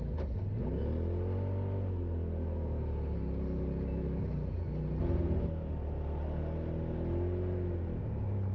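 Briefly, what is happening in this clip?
Polaris RZR Pro XP side-by-side's engine running under way off-road, revving up and easing off again and again.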